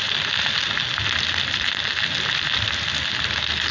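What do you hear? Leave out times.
Sliced potatoes and onions sizzling and crackling in oil in a small frying pan on a portable gas stove.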